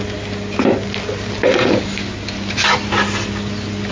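Vegetable peeler scraping the skin off an apple in three short, soft strokes about a second apart, over a faint steady hum.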